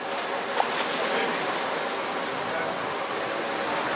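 Steady rush of ocean surf, with a brief sharp click about a second in.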